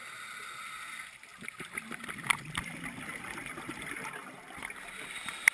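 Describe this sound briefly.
Scuba diver breathing through a regulator underwater.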